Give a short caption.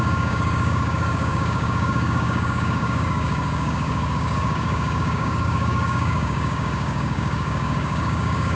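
Wood-Mizer LT40 hydraulic sawmill running, its engine going steadily.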